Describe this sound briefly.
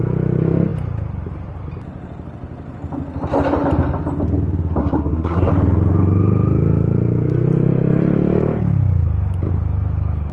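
Yamaha MT-15's single-cylinder engine running at low speed.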